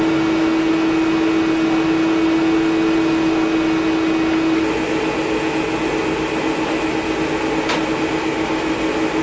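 Plasma tube driven by two slightly detuned square waves, giving off a steady electrical hum with a strong single tone. About four and a half seconds in, the tone drops away and a rapidly pulsing buzz takes over as the beating frequencies make the plasma pulse. A single sharp click comes near the end.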